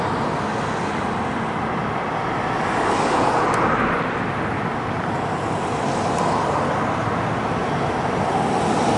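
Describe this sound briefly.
Street traffic: cars passing one after another, each swelling and fading.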